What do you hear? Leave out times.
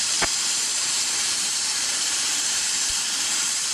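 Helicopter running on the ground with its rotor turning: a loud, steady turbine whine mixed with rotor and engine noise.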